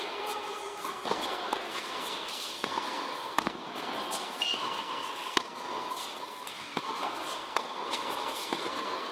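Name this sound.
tennis ball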